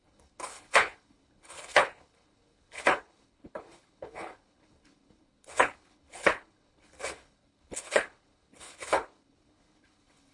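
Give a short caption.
Kitchen knife slicing an onion into rings on a wooden cutting board.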